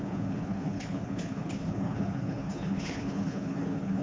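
A steady low machine hum, with a few short scrapes of a kitchen knife working inside a long green chilli against a plastic cutting board as the seeds are cleaned out: three about a second in, then a rougher run near three seconds.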